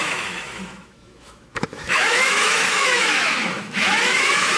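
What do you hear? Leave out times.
Electric drill with a mixing paddle churning cement-based tile adhesive in water, run in bursts.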